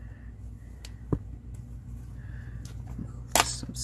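Scissors cutting through thick fabric: a few quiet snips and clicks, one sharp click about a second in, then a louder clack near the end as the scissors are set down.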